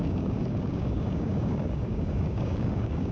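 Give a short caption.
Steady road and wind noise from a car driving at highway speed, with wind rumbling on the microphone.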